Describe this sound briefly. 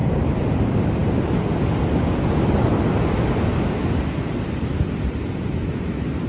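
Ocean surf breaking and washing up a sandy beach: a steady rushing that swells and eases as each wave comes in.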